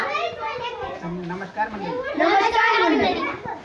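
Children's voices, several at once, talking and laughing, louder about two and a half seconds in and fading at the end.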